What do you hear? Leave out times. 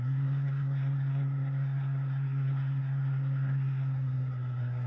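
Motor and propeller of an FPV model airplane, heard through its onboard camera.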